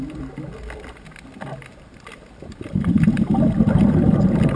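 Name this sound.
scuba bubbles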